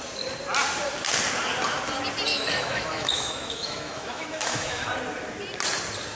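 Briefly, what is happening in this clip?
Voices talking in a large, echoing sports hall, with four sharp smacks.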